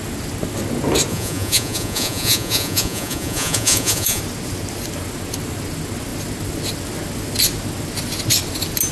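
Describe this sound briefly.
Metal vegetable peeler scraping the skin off a raw potato in short, irregular strokes.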